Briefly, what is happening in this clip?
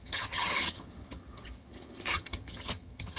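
A mail package being torn open.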